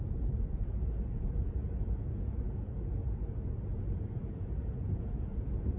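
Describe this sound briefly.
Steady low rumble of a car driving on wet streets, heard from inside the cabin: engine and tyre road noise.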